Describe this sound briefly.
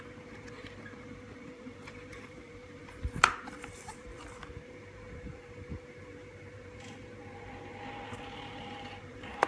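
A wood-grain magic box and a box of playing cards handled and set down on a glass tabletop: scattered light taps, scrapes and knocks.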